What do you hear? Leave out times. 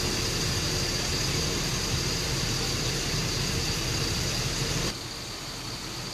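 Heavy diesel vehicle engine running with a steady low rumble.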